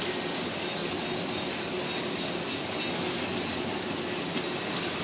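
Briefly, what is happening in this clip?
Electric arc welding on steel plate: a steady crackling sizzle from the arc, with small sharper pops scattered through it.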